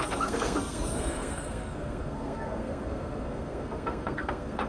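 Compressed air hissing steadily into a TEP60 diesel locomotive's bogie brake cylinder as its piston rod pushes out to apply the brake rigging. There is a sharp click at the start and a sharp knock near the end.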